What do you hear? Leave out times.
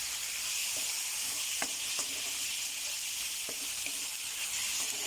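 Marinated chicken pieces sizzling in hot oil with onions and garlic, stirred in the pan with a spatula.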